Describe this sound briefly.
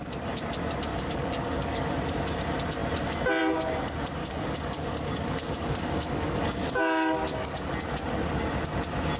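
Union Pacific freight train led by a GE C40-8 diesel locomotive passing slowly, its engines droning steadily.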